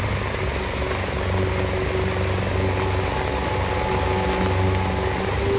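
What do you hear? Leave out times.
Film score on a worn early-1930s optical soundtrack.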